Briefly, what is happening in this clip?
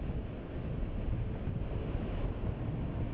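Wind buffeting the microphone over the steady drone of a Yamaha automatic scooter's engine running at road speed, its pitch drifting slowly up and down.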